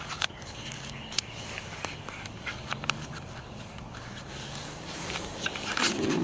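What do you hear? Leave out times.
A sheet of printer paper rustling and crinkling as it is folded and creased by hand, with many small scattered clicks and scrapes.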